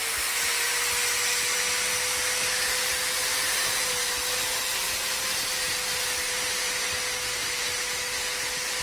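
Bosch GWS 600 angle grinder running free with no disc, a steady whine at full speed with its freshly fitted gear, spindle and 6201 bearing. It makes only its normal running sound, with no extra noise from the gearhead. Near the end it is switched off and winds down, the whine falling in pitch.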